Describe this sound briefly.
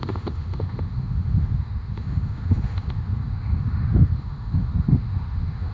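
Wind buffeting the microphone in gusts.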